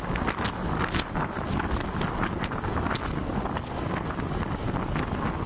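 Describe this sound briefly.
Wind buffeting a phone's microphone on a moving scooter: a loud, steady rumble with frequent crackles.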